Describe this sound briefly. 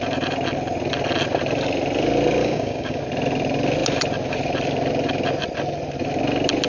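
Suzuki DR350's single-cylinder four-stroke engine running while riding a rough dirt trail, its note wavering up and down with the throttle. A scatter of sharp clacks and knocks from the bike going over rough ground.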